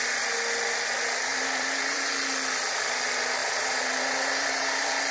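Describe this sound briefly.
Electric drill running steadily with a core bit grinding a hole into a granite slab, with a slightly wavering motor hum.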